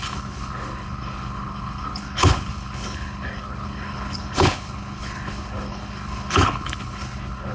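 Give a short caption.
Axe chopping into a box elder log.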